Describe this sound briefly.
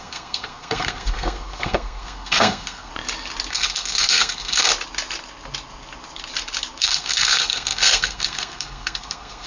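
Trading-card pack wrappers being torn open and crinkled by hand: irregular crackling with several sharper rips scattered throughout.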